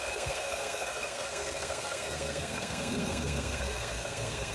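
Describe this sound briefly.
Universal electric motor running steadily under autotransformer speed control, turning a railway tachogenerator: a continuous motor whine with a mechanical hum.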